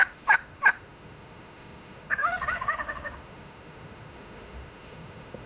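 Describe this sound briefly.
Wild turkey calling: a run of sharp, evenly spaced hen-style yelps.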